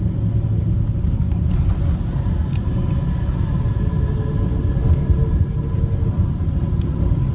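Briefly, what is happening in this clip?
Airliner cabin noise while taxiing after landing: a steady low rumble of the jet engines and wheels.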